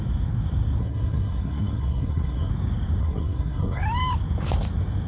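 A domestic cat meows once, about three and a half seconds in: a short call that rises then falls in pitch. A sharp click follows just after, over a steady low rumble.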